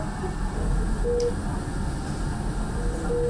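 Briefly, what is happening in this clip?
Soft, short hummed notes from a woman cooing to the baby in her arms, a few scattered notes on a steady pitch.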